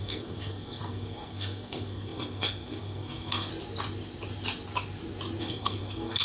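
Bare fingers mixing rice with fried bitter gourd on a plate: faint, scattered small clicks as the fingers press the rice and touch the plate, with one sharper click about six seconds in.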